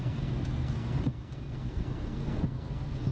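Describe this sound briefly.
Inside a car driving in heavy rain.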